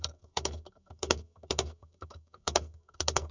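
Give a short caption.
Mallet blows on a chisel chopping a mortise into a beech plane body.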